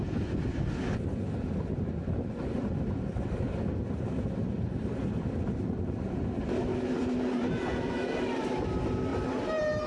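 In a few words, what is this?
train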